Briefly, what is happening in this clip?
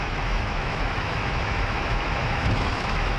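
Airbus A320 engine and rolling noise heard from inside the cockpit as the jet moves on the ground after takeoff clearance.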